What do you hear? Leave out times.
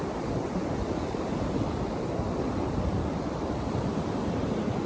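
Ocean surf breaking in a steady rush, mixed with wind buffeting the microphone in low, uneven gusts.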